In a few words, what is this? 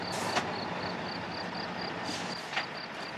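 truck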